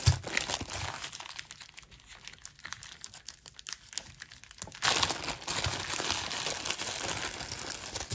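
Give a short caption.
Packaging being unwrapped by hand: scattered crinkles and a few sharp clicks.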